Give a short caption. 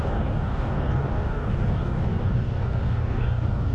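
Steady low rumble of a vehicle driving through city traffic: engine and road noise with no sharp events.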